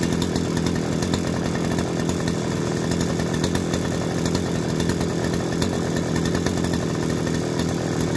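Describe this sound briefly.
Two-stroke engine of a Stihl 480 brushcutter idling steadily on the ground, test-run after its clutch was reassembled with a loose washer fragment removed, the fragment that had been catching between the clutch shoes and drum and making a metallic noise.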